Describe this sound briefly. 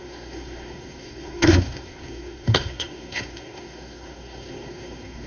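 Scattered knocks, taps and scrapes of a metal can and a silicone spatula against a stainless steel saucepan as canned chili is scooped out, over a steady hum.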